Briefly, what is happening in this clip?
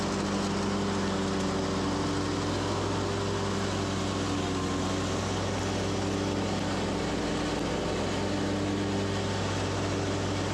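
Commercial lawn mower's engine running steadily at a constant speed, heard close up from the operator's position.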